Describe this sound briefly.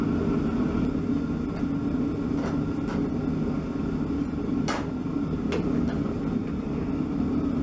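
Steady roar of a blacksmith's forge running. A few sharp metal clanks come over it as a red-hot steel bar clamped in a vise is twisted with a wrench.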